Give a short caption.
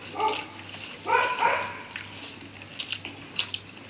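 A dog barking in four short runs of quick barks, with small sharp clicks from eating by hand off steel plates between them.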